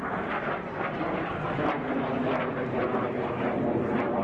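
Hawker Hunter jet flying overhead: a loud, steady rush of jet engine noise.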